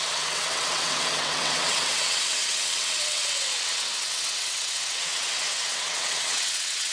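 Steam locomotive hissing steam from its open cylinder drain cocks as it creeps forward: a loud, steady hiss.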